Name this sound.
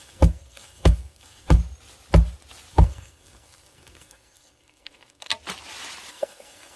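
wood chopping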